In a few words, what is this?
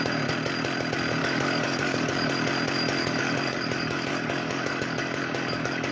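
chainsaw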